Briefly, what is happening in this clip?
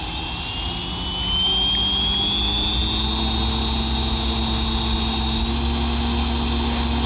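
Goblin radio-controlled helicopter's motor and rotor spooling up.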